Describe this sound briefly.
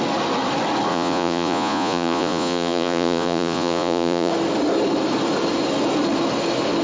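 Boeing 747's four jet engines at taxi power as the airliner rolls past close by.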